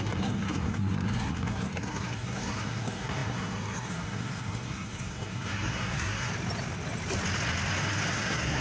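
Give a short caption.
Ashok Leyland BS6 diesel truck running at low speed, heard from inside the cab as a steady low hum.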